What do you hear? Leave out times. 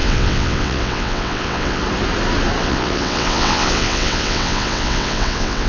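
City road traffic on a wet street.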